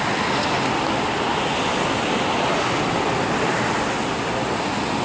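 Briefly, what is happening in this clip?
Rain pouring down in a steady, even hiss.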